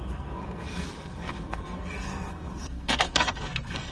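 A person chewing a large bite of a paper-wrapped shawarma over a steady low hum. About three seconds in comes a short burst of crackling, rustling clicks, the loudest sound here.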